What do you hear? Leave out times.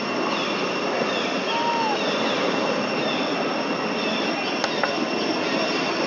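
Steady outdoor background noise.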